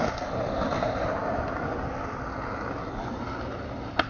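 Two skateboards rolling on rough asphalt: a steady rolling noise from the wheels that slowly fades as the boards move away.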